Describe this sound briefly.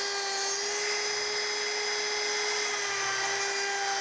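Dremel 4000 rotary tool with a medium-grit sanding drum running steadily, sanding wood out of a bass guitar body's neck pocket. It makes a high, dentist-drill-like whine whose tone wavers slightly while the drum works the wood.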